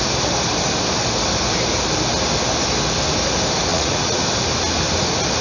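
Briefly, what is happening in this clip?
Steady chorus of evening insects, with an evenly pulsing high trill on top, over low background noise.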